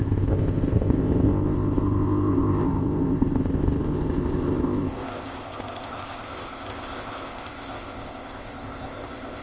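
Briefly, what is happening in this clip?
Dual-sport motorcycles riding along a gravel trail at a steady cruising speed, the engine note running without a break. The sound jumps abruptly several times as short clips from different bikes are cut together.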